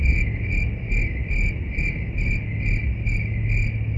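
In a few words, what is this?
cricket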